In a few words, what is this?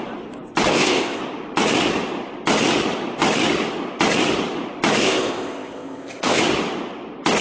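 rifle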